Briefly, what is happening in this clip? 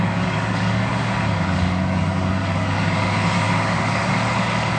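Heavy diesel construction machinery engine running steadily.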